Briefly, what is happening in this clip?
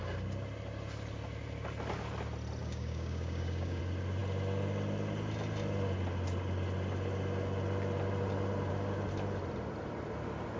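Car driving.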